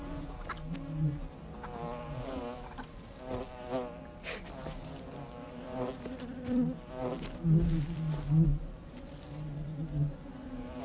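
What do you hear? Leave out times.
Honey bees buzzing around a broken honeycomb, several at once, the buzz wavering up and down in pitch, with scattered sharp clicks.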